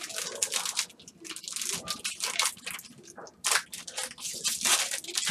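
Foil trading-card pack wrappers crinkling and rustling in the hands, a quick irregular run of crackles.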